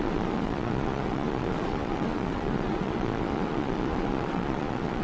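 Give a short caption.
Steady room noise: an even hiss with a low rumble underneath, unchanging throughout, with no speech.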